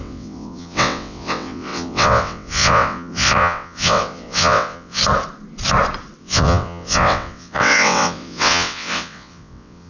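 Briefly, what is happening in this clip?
Chef's knife chopping on a wooden cutting board.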